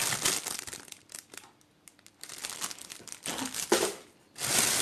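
Thin plastic bags around the packed items crinkling as they are handled. It is nearly quiet around the middle, then a loud spell of crinkling near the end.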